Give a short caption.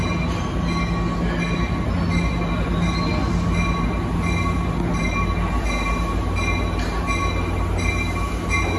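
NJ Transit commuter train creeping into the platform cab car first, its wheels squealing in steady high-pitched tones. Underneath is a continuous low engine hum.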